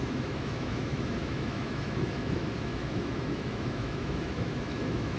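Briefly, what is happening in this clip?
Seoul Subway Line 4 electric train running at speed, heard from inside the passenger car: a steady low rumble of wheels on rails.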